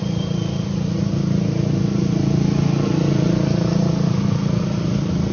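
A motor vehicle's engine running steadily, a low hum that swells a little in the middle and eases off near the end.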